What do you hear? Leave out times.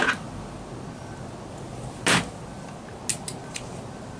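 Scattered sharp clicks and light knocks from a Tamiya Gravel Hound RC buggy's plastic chassis and motor mount being handled while the motor is screwed down with a screwdriver.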